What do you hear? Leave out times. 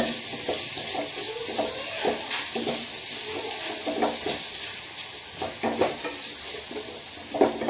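Sliced onions and dried red chillies sizzling in oil in a nonstick pan, stirred with a wooden spatula: quick scraping strokes over a steady hiss.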